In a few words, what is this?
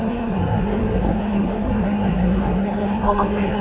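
car engine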